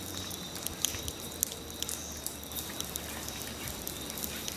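Forest evening ambience: a steady, high-pitched drone of insects with scattered faint clicks and ticks.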